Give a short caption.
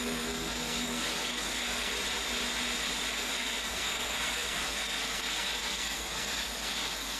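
Handheld gas blowtorch flame hissing steadily while it heats the steel seat tube around a rust-seized seatpost.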